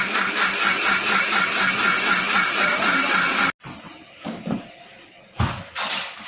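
Electric kitchen mixer grinder running steadily as it grinds fried onions and curd into a paste, then cutting off abruptly a little under four seconds in. A few knocks and clanks of the steel grinder jar against a steel bowl follow, the loudest just past halfway through.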